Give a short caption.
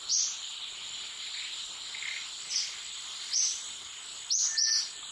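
Steady high drone of insects in the foliage.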